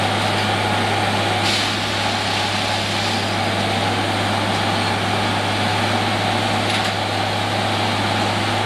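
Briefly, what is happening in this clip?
Plasser tamping and lining machine at work on the track: its diesel-hydraulic power plant runs with a steady deep hum and drone, under a haze of mechanical noise.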